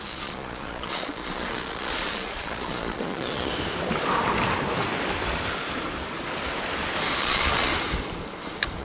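Sea waves washing against a rocky shoreline, surging louder twice, with wind buffeting the microphone.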